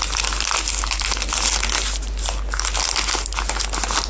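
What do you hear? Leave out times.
Plastic chocolate-bar wrappers crinkling and tearing as hands handle and open them.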